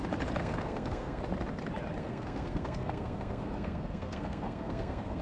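City street ambience: a steady low rumble with people's voices.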